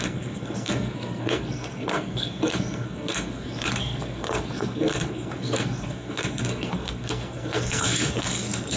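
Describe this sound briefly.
Raw, uncooked white rice grains being chewed.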